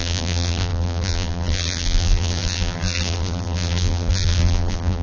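Footsteps crunching through dry fallen leaves, an uneven crunch roughly every second, over a low steady rumble of wind.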